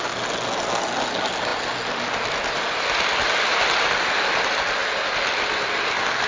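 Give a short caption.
O gauge model train running on FasTrack, its wheels rumbling and clattering over the plastic-roadbed track.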